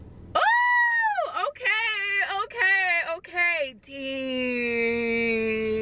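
A woman's voice singing wordless notes with no backing: a high note that rises and falls, a run of short wavering notes, then one long held lower note that sinks slightly at its end.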